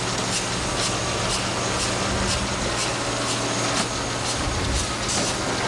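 Liebherr R962 Litronic crawler excavator running, a steady diesel drone with a regular high clicking about twice a second.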